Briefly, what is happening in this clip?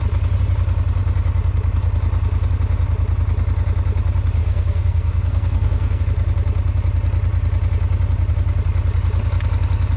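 Polaris Sportsman ATV engine idling steadily.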